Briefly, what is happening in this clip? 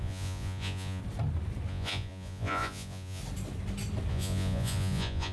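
Kitchen clatter at a chopping block.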